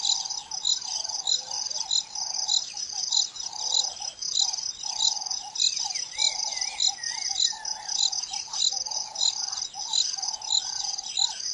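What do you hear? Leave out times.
Steady, evenly pulsing chorus of insect and bird calls.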